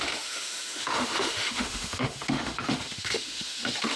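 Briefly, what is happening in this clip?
Kitchen tap running into a sink while dishes are rinsed, with frequent clinks and clatter of dishes being handled under the stream.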